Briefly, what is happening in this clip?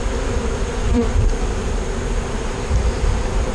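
Honeybee colony in an open hive humming steadily at one low pitch.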